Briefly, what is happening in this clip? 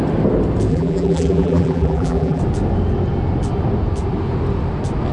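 Road traffic on the bridge overhead.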